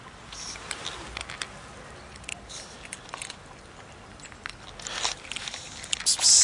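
Cats crunching dry cat food (kibble): many small, irregular crisp crunches and clicks of chewing. A short, louder burst of high hiss comes near the end.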